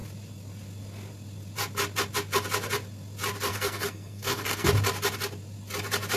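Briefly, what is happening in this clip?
Electric hand mixer beating cake batter in a plastic bowl.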